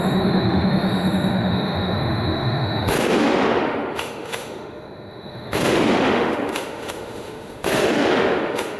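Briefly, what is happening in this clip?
Benelli Nova 12-gauge pump-action shotgun firing handloaded number 9 birdshot.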